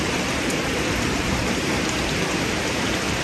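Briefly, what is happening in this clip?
Steady rush of running water from a small hot-spring cascade.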